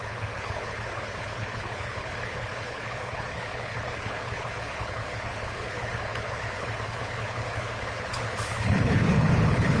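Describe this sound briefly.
An engine running steadily with a low rumble.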